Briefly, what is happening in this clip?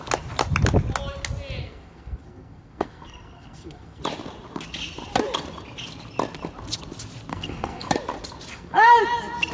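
Tennis rally on a hard court: tennis balls are struck by rackets and bounce on the court, making sharp, irregular pops.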